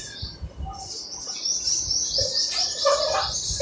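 A small bird calling a rapid series of about eight high, falling notes, over the scratch of a marker writing on a whiteboard.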